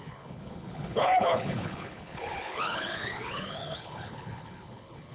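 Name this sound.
dog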